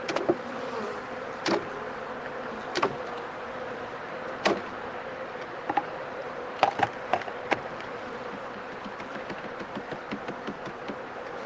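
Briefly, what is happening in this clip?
Honeybee colony buzzing in a steady hum around an opened hive.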